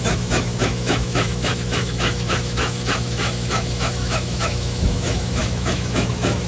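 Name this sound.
knife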